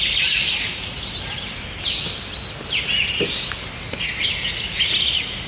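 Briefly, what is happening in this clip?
Several wild birds singing and chirping, with many short calls and trills overlapping throughout, over a thin steady high tone and a few faint knocks.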